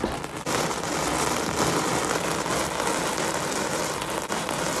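Fountain sparkler candle burning with a steady fizzing hiss and fine crackles, starting to spray about half a second in.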